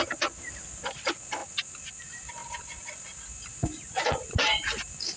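Scattered sharp metal clicks and knocks from work on a bicycle's rear wheel and axle nut with a spanner: a few near the start, then a louder cluster about three and a half to four and a half seconds in.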